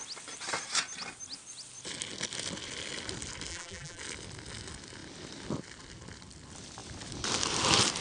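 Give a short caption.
Water poured from a small pot into a plastic bag of dried vegetable rice.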